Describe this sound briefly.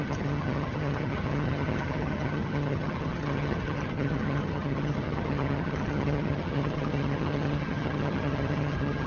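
Car cabin noise at highway speed: a steady rumble of tyres and engine.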